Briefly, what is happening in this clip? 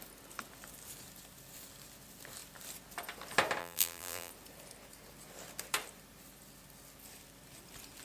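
Hands working sedum stems into a flower arrangement: scattered small clicks and rustles as stems are trimmed and pushed in.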